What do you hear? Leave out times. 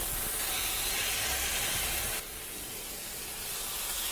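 Marinated lamb steaks sizzling loudly as they are laid into a frying pan of hot oil.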